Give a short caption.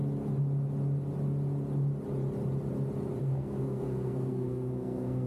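Motorboat engine running steadily at speed, with water rushing and churning past the hull.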